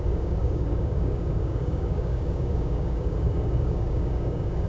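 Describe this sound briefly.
Steady low rumbling background noise.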